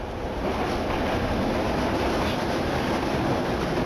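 Yokohama Municipal Subway Blue Line train running through a tunnel, heard from inside the car: a steady rumble of wheels on the rails that grows a little louder over the first second.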